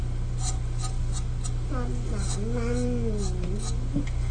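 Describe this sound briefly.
Hands handling craft materials at a work table: scattered small ticks and scratches.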